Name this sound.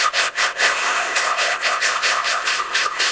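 woodworking machines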